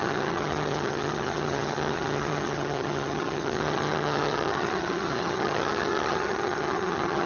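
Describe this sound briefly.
FPV racing quadcopter's four brushless motors (RCTimer 2206, 2300 kV) and propellers whining, heard from the onboard camera, the pitch wavering up and down with throttle changes.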